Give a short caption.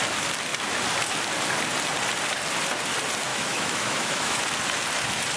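Wind-driven downpour of a severe thunderstorm, with winds of 80–100 mph, lashing against a window screen: a loud, steady hiss of rain with a few sharp ticks.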